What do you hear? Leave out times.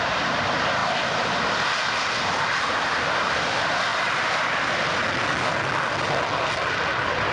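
Lockheed Martin F-22A Raptor's twin Pratt & Whitney F119 turbofan engines running at takeoff power through the takeoff roll and liftoff.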